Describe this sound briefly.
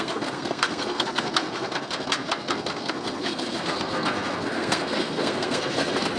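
A toboggan sled running fast down a metal slide trough: a loud, steady rolling rumble with a dense, rapid rattle of the sled against the metal.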